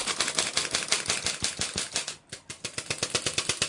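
Handheld stainless steel flour sifter clicking rapidly as its mechanism is worked to sift flour into batter, with a short break about two and a half seconds in.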